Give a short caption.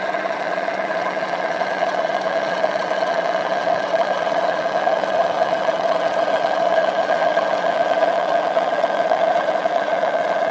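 Homebuilt Bedini-style rotor machine running.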